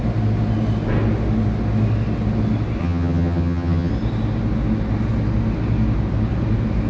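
A steady low mechanical hum, as of a motor or engine running, holding level throughout.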